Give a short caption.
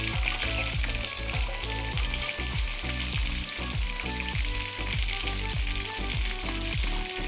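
Chicken pieces deep-frying in hot oil in a wok, a steady sizzle. A metal spatula turns the pieces and clicks against the pan a couple of times.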